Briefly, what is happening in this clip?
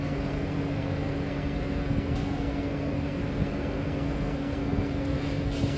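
BTS Skytrain electric train at a station: a steady hum.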